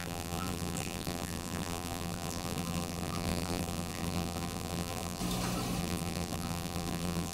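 Room tone: a steady low hum with scattered faint ticks.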